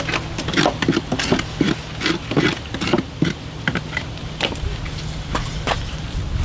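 Irregular light knocks and taps of hands-on work and handling, several a second, over a low steady hum.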